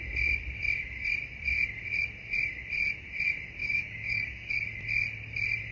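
Insect chirping in a steady high-pitched rhythm, about two chirps a second, stopping abruptly near the end.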